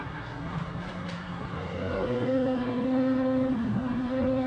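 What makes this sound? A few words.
ship horn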